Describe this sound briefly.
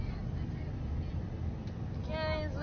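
Steady low rumble of a vehicle driving, heard from inside its cabin.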